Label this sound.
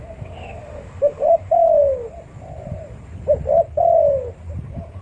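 dove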